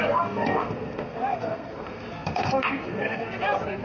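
Players shouting calls to each other across an open football pitch, with a quick cluster of sharp knocks about two and a half seconds in.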